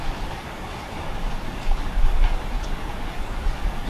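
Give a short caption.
Handling noise close to the microphone.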